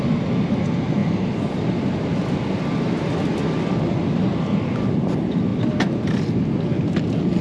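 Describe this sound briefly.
Steady low drone of a jet airliner's cabin in flight.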